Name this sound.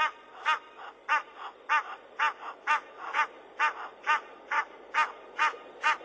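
animal call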